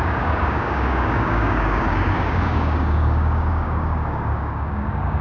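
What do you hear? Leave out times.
Volkswagen Golf R with a resonator-deleted exhaust driving past.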